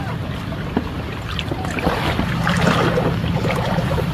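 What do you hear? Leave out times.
Muddy flood water splashing and trickling, with scattered small knocks and drips.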